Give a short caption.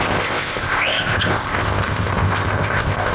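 Skis scraping and hissing over hard-packed groomed snow during a run down a slope.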